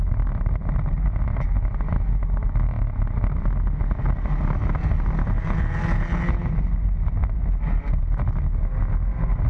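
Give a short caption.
Pontiac Sunfire enduro race car's engine running hard under racing load, heard inside the cabin as a dense, loud, steady rumble mixed with road and wind noise.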